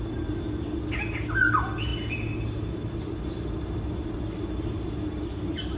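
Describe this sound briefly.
Birds chirping.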